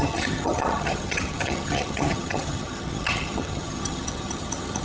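Light, irregular clicks and taps of a paintbrush against a small plastic cup as egg-tempera paint is stirred and mixed, thinning out after about three seconds.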